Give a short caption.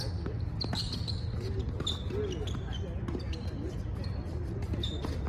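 Tennis balls struck by rackets and bouncing on a hard court during a doubles rally: a string of sharp hits at irregular intervals.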